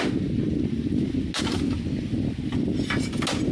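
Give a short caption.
Bamboo floor slats knocking and clattering in irregular strikes as they are pried up and handled.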